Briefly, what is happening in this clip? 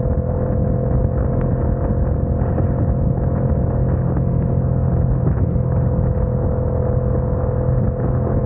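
Motorcycle engine running steadily at highway cruising speed, a constant hum over wind and the hiss of tyres on a wet road.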